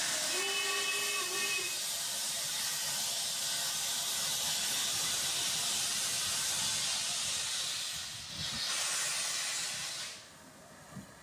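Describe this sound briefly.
Steam tank locomotive 41312, an LMS Ivatt Class 2MT 2-6-2T, moving off.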